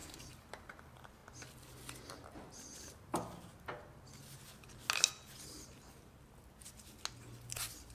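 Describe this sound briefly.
Scattered clicks and light taps of hand work on new spark plug wires.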